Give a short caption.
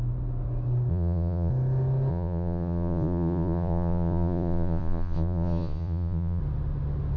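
Audi S3 8Y's turbocharged 2.0-litre four-cylinder on an E85 stage 1 tune, heard from inside the cabin, pulling hard through a gear: the engine note and intake singing rise steadily in pitch.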